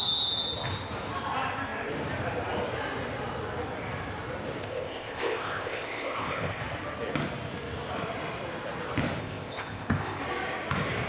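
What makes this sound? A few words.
referee whistle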